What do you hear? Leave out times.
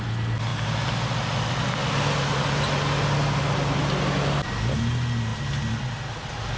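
Jeep engines crawling over a rocky dirt trail, the pitch repeatedly rising and falling as the throttle is worked and eased, settling toward a steadier low running tone later on.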